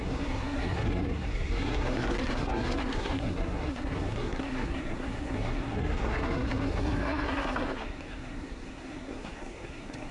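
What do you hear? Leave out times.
Mountain bike riding down a trail, heard from an onboard camera: wind rushing over the microphone and rolling tyre noise, a continuous rumble that rises and falls with speed.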